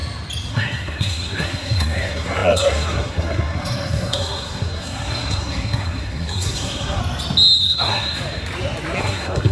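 Basketball bouncing on a hardwood gym floor during play, with scattered shouts from players and spectators in an echoing gym. A short, sharp high-pitched sound comes about seven and a half seconds in.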